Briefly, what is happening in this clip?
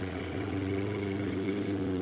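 Walk-behind gasoline push mower engine running steadily while mowing grass.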